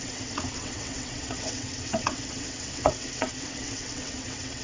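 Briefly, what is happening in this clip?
Spinach, onion and coconut sizzling steadily in a non-stick frying pan as a wooden spatula stirs them.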